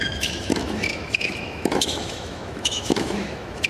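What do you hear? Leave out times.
Tennis rally on a hard court.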